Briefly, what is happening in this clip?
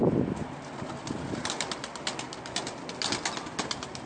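Kelkit tepelisi pigeons flying about a rooftop loft: several bursts of quick wing claps and flapping as birds take off and land, with faint low cooing in the background.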